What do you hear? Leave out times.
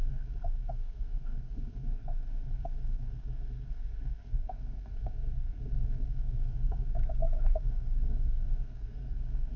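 Underwater ambience.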